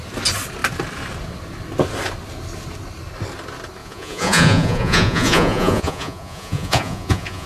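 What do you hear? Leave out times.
Rustling of a person moving about, with scattered sharp clicks, knocks and clinks of things being handled.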